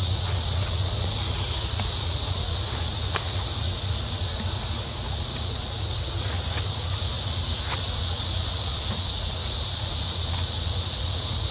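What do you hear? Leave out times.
Steady high-pitched chorus of insects in tropical forest, a continuous buzzing drone with a low rumble underneath.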